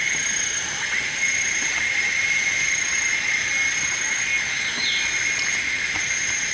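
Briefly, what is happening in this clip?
Tropical rainforest insect chorus: a steady high-pitched drone.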